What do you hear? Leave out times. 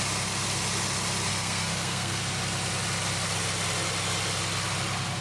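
Pontiac Aztek GT's 3.4-litre V6 idling with a steady low hum.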